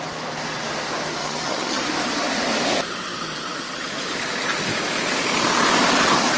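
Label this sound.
road traffic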